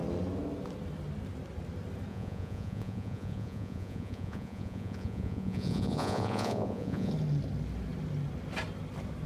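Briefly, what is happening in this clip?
Toyota Mark II GX71's straight-six running through a loud aftermarket muffler.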